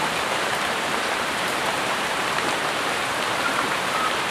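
Steady rain falling on jungle foliage, an even hiss that does not change.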